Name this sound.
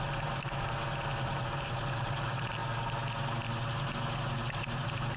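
gyrocopter engine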